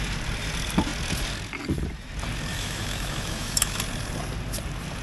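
Steady low rumble, with a few light knocks and then two sharp metallic clicks about a second apart near the end: hand tools working a freed screw out of a sailboat's deck winch.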